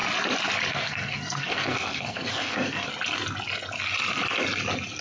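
A spatula stirring chicken pieces through thick, hot gravy in a pot, making wet sloshing and bubbling sounds with small crackles.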